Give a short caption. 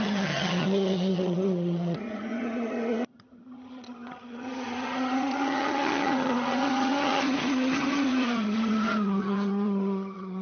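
Racing cars' engines at full throttle, several cars in turn, each climbing in pitch and dropping at gear changes as it accelerates through the bend. The sound breaks off abruptly between cars.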